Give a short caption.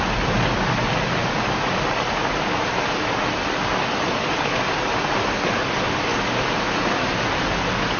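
Thunderstorm rain falling steadily, a dense even hiss.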